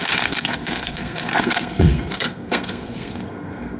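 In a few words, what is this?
card wrapper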